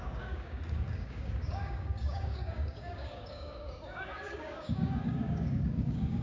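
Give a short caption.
Basketball game in a reverberant gym: the ball bouncing on the wooden court, sneakers squeaking, and players and spectators calling out.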